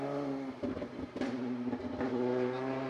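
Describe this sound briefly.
A succession of rally cars driven hard through tight tarmac hairpins, engines revving up and dropping back with each gear change and lift.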